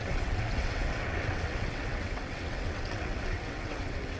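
Steady rush of water along the hulls of a Weta trimaran under sail, with wind buffeting the microphone as a low rumble.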